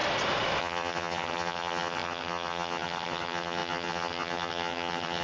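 Tractor engine running steadily at working speed while raking hay.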